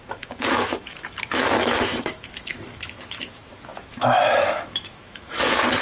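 Hot noodle soup slurped straight from the bowl: four short, noisy slurps, the longest about two seconds in.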